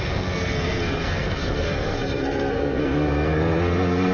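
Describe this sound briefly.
1981 Suzuki PE250's single-cylinder two-stroke engine running hard under a rider, its pitch climbing as it accelerates and dropping back again, several times over.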